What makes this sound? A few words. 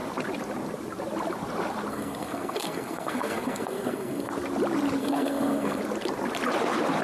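water waves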